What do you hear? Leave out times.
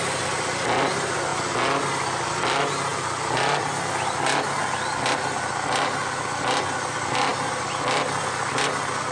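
Heavy truck diesel engines running through open, loud exhausts.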